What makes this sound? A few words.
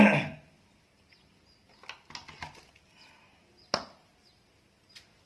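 knocks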